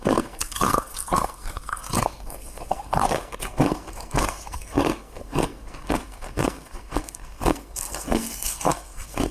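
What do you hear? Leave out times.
Biting and chewing sugar-crusted blue jelly candy cubes: a dense, uneven run of crisp crunches mixed with chewing, picked up close by a clip-on microphone.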